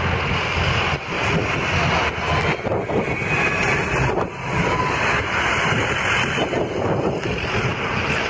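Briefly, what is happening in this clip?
Busy city street traffic: cars and a city bus running close by.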